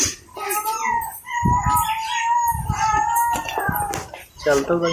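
Indistinct high-pitched voices talking, with a couple of sharp clicks in the later part.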